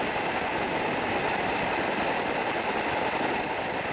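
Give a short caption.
Steady rushing roar of freefall wind over the camera flyer's microphone, with no break or change.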